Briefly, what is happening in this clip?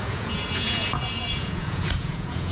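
Heavy meat cleaver chopping goat meat on a wooden chopping block.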